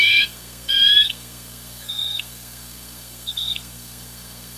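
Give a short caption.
Bald eagle calling.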